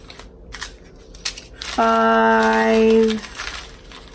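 Small plastic bags of diamond-painting drills crinkling and ticking as they are picked up and set down. About two seconds in, a woman's voice holds one long, level 'hmm' for over a second.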